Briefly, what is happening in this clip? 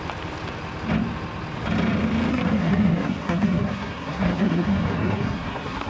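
Ford Super Duty pickup's engine running as the truck backs slowly up to the trailer hitch.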